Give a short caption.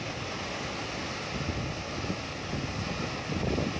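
Heavy ocean surf breaking against rocky cliffs, a steady wash of noise.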